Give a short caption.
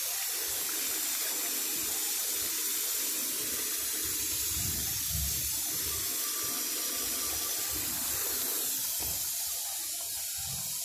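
Water rushing out of a garden hose and splashing onto a concrete floor with a steady hiss, and one sharp click late on.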